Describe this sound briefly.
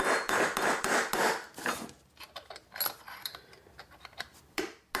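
Small hammer striking a metal socket used as a drift to tap a ball bearing out of a DLE 55 engine's crankcase, metal on metal. The strikes come in quick runs of sharp, ringing hits.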